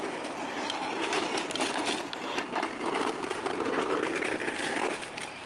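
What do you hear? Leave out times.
Child's small bicycle rolling over rough asphalt scattered with dry leaves.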